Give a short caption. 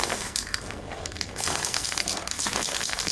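Aerosol spray can hissing in several bursts as the inside of a steel helmet is spray-painted olive green.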